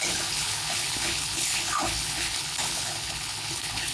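Sliced onions sizzling in hot mustard oil in an aluminium kadhai, stirred with a spatula that scrapes and knocks against the pan about once a second.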